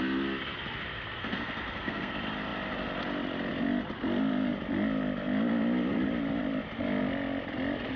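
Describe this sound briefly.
Dirt bike engine running under throttle on a rough trail.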